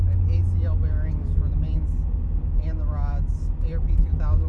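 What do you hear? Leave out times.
Turbocharged 1.8-litre inline-four of a 1995 Mazda Miata heard from inside the cabin on the road.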